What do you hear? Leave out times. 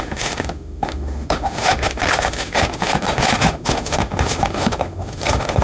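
A plastic blister pack on a cardboard card being handled and pried open: irregular crinkling, crackling and tearing.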